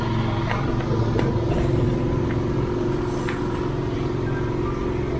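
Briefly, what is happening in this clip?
A motor vehicle's engine idling steadily, with a few light clicks.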